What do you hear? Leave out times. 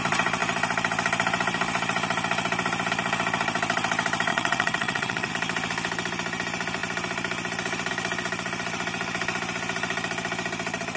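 Two-wheel hand tractor's single-cylinder diesel engine running steadily with a fast, even knock.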